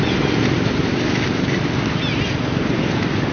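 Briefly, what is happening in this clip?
Steady low outdoor rumble.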